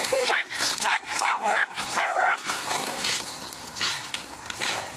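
A dog whining and yipping in short high calls while it swims, with water splashing and churning around it.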